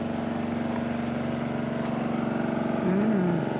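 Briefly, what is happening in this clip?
A steady motor drone, like an engine running at an even speed.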